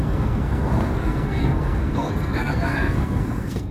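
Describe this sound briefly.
Steady low rumble of road and wind noise inside the cabin of a car moving along a highway.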